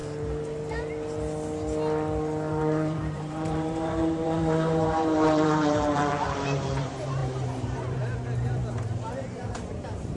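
Single-engine aerobatic propeller plane flying overhead: a steady, pitched engine-and-propeller note that grows louder to a peak about five and a half seconds in, after which its pitch slides down as the plane passes.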